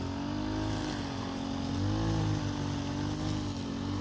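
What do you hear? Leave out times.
Engine-driven brush cutter with a nylon trimmer-line head running at high speed while cutting grass, its engine pitch wavering up and down as the line meets the grass.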